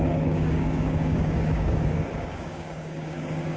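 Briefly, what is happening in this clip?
Microlight aircraft engine and propeller running with a steady drone, with wind rushing past, heard from on board in flight.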